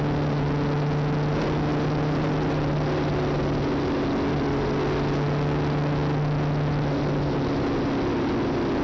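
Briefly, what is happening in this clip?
Motorcycle engine running on the road, with loud wind rush on a bike-mounted camera; the engine note slowly climbs and drops several times as the bike changes speed.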